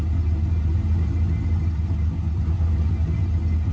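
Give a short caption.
Turbocharged LS V8 swapped into a 1995 Mustang GT, idling steadily with a loud, low rumble.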